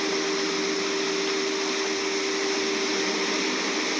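Compact street sweeper running at work: a steady whine from its suction fan over a loud rushing hiss, without change.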